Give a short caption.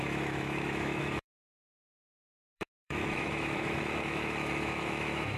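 Motorcycle engine running steadily while riding along a road.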